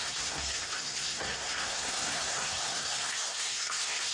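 Cornflake-coated chicken pieces sizzling in hot oil in a frying pan: a steady hiss with faint crackles.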